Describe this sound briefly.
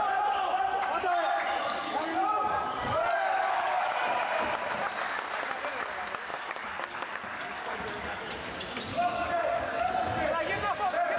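Basketball dribbled on a hardwood gym floor during a game, with players' and spectators' voices calling out in an echoing sports hall.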